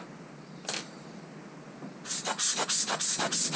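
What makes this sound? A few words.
air blower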